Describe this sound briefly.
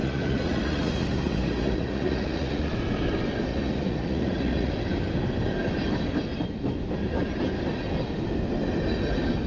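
Freight cars of a CN freight train rolling past right beside the rails: a steady, loud rumble and clatter of steel wheels on track, with a faint high wheel squeal wavering over it.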